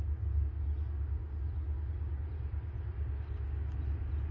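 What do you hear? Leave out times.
Diesel locomotives of an approaching Norfolk Southern freight train, still out of sight.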